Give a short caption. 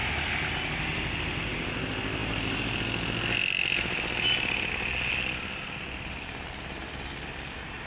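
Heavy trucks' diesel engines and tyres passing close by on a highway.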